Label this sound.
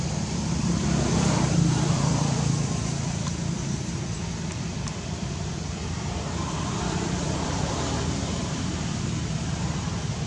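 vehicle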